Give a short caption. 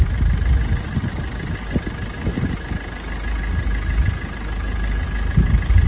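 Vehicle engine idling: a steady low rumble that surges now and then, with a faint steady high whine above it.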